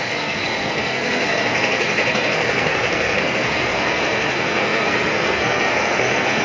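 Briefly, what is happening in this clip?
Steady running noise of snack-production-line machinery, motors and fans with a broad hiss.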